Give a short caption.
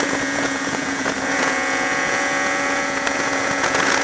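Honda VFR motorcycle's V4 engine running at speed, its pitch rising and falling slowly as the revs change through the curves. Crackly wind buffeting on the microphone runs throughout.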